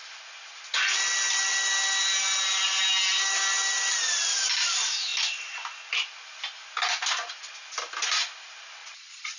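Table saw running at speed from about half a second in, then switched off, its whine falling in pitch as the blade spins down. Then scattered knocks and clatter of wooden pieces being handled and set down on the saw's table.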